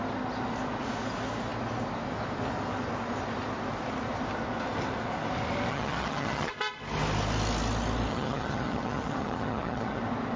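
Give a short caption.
Street traffic: vehicle engines running with car horns tooting.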